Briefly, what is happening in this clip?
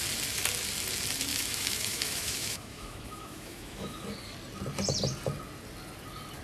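Fish fillets coated in green masala sizzling and frying in oil on a flat griddle.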